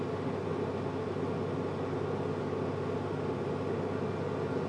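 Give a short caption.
Diesel bus engine and transmission heard from inside the passenger saloon, pulling steadily up a long hill under load.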